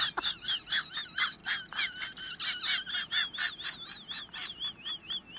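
Birdlike high chirping that runs into a warbling trill, its pitch rising and falling about four times a second; it cuts off suddenly near the end.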